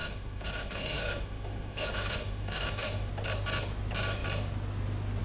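Dot-matrix printer printing: its print head buzzes in about six short bursts, each under a second, with short gaps between them, over a low steady hum.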